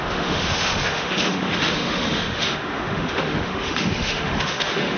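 Long-handled metal sand scoop digging into a sandy bottom in shallow water, with sloshing and splashing and scattered short knocks, over steady wind noise on the microphone.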